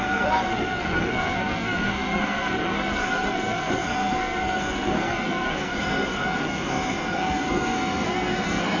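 Taiwan Railway electric commuter train passing close by on the tracks: a steady rumble of wheels on rail with a steady high whine running through it.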